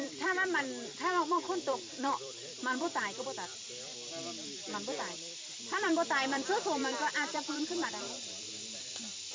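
Speech: a woman talking, over a faint steady hiss.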